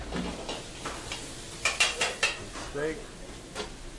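Busy commercial kitchen during service: metal pans and utensils clattering, with a quick cluster of sharp metallic clinks about two seconds in, over the steady sizzle of food frying on the gas range.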